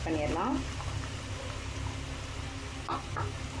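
Chopped onions sizzling in hot oil with garlic in a pan, a steady frying hiss, broken by two sharp clicks about three seconds in, a spatula knocking the pan.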